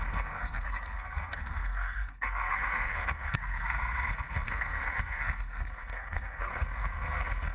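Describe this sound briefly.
Steady rumble and hiss of an RC car driving over snow, picked up by a camera mounted on its body.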